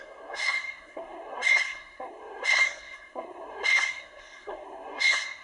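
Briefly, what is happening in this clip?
Plain chachalaca calling.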